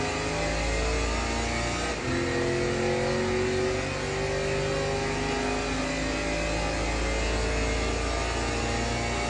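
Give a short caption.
Mercedes C63 AMG's 6.2-litre V8, heard from inside the cabin under hard acceleration. Its note climbs slowly through each gear.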